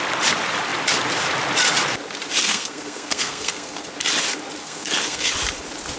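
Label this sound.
shovel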